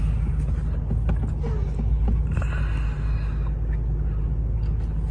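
Low steady rumble inside a Mercedes-Benz S580's cabin, stopped in traffic, with a few faint clicks.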